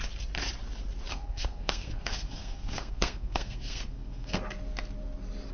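A tarot deck being shuffled by hand: a quick, irregular patter of card clicks and snaps.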